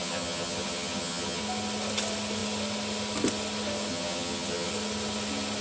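Steady mechanical hum and hiss, with a few light clicks as a hard drive is pushed into a docking station and the dock is switched on.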